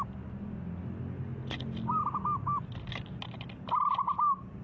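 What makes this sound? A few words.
dove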